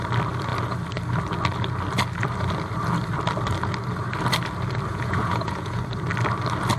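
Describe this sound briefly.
Dishwasher running its wash cycle, heard from inside the tub: a steady hiss and splash of water spraying over the dishes, over a low hum from the pump, with frequent small ticks of spray hitting the dishes and racks.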